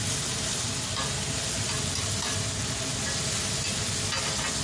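Head-on shrimp sizzling steadily in oil on a hot griddle pan. A few short clicks come from metal tongs turning them.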